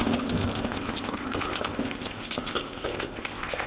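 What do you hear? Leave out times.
Mountain bike rolling over a dirt and gravel road.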